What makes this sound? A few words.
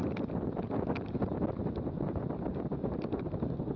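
wind noise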